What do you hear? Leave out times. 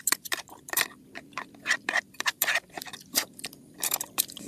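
A person eating a rice dish close to the microphone: faint chewing with small clicks.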